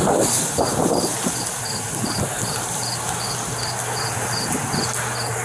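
Crickets chirping in an even rhythm of about two and a half chirps a second over a steady low hum, with a couple of brief scuffing sounds in the first second.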